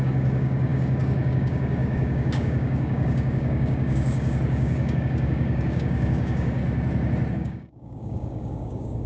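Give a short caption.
Diesel engine of a KiHa 40-series railcar running steadily under power as the train pulls away, heard from inside the car.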